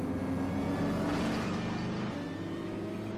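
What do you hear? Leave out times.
Car chase between a Ford Mustang GT 5.0 and a Chrysler 300C, two V8 cars, revved hard with the engine note climbing and dropping again and again through gear changes. Tires skid and squeal, and there are several sudden sharp knocks.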